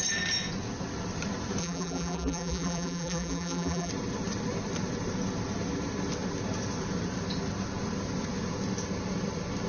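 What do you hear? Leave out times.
A steady low mechanical hum, with a few light clicks and taps as a ceramic bowl is handled.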